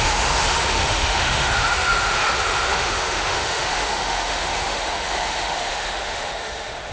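Class 47-hauled passenger train moving away, its rumble fading steadily as the last coaches run out of sight.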